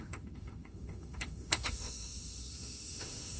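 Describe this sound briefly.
Small clicks and taps of a bleed key being fitted to a brass manual air vent on a central-heating pipe.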